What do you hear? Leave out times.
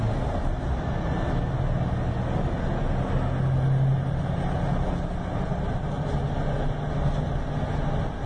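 Scania K410 coach's rear-mounted 13-litre inline-six diesel running, its pitch shifting up and down several times as engine speed changes.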